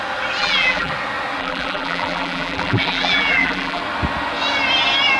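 Domestic cat meowing three times, high-pitched calls about half a second in, in the middle and near the end, over the steady hum of a running robot vacuum cleaner.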